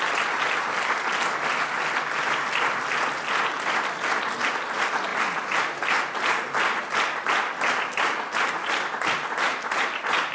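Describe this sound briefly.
An audience applauding in a hall.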